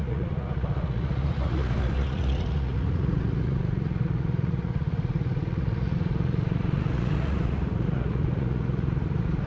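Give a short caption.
Motorcycle engine running steadily while riding at low speed in town traffic, with a constant low rumble and road noise.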